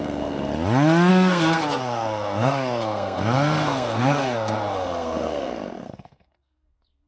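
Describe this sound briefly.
Chainsaw cutting into a wooden beam, its revs rising and falling several times before it cuts off suddenly.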